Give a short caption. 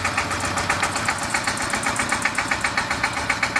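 Diesel engine of a four-wheel articulated boom lift running steadily with a fast, even pulse, powering the boom as the work basket is raised and lowered.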